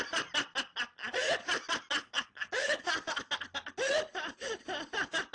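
A woman laughing hard and without pause in a quick run of breathy bursts, about five or six a second, which stops abruptly near the end.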